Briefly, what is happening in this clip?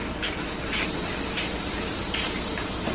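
Floor pump putting a little air into a bicycle inner tube through its opened valve.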